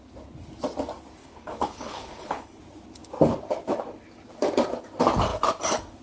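Cardboard box scraping and bumping against the floor and walls as a cat wearing it over its head blunders about, with paws pattering on wooden floorboards: a run of irregular scuffs and knocks, the loudest a little past halfway and near the end.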